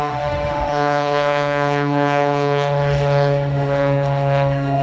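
Aerobatic biplane's piston engine and propeller droning steadily, its pitch drifting slightly up and down as it manoeuvres.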